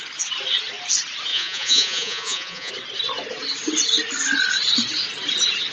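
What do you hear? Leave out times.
Flock of budgerigars chattering, many short high chirps overlapping one another.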